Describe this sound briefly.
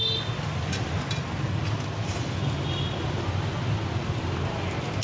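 Street traffic rumbling steadily.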